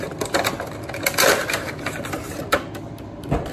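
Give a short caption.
A cardboard Funko Pop box being opened and its clear plastic insert pulled out.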